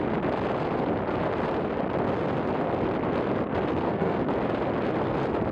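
Wind buffeting the microphone: a loud, steady rushing noise with no break.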